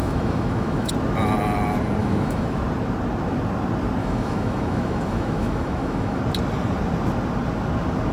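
Steady road and engine rumble heard inside the cabin of a moving SUV, with two faint sharp clicks, one about a second in and one near the end.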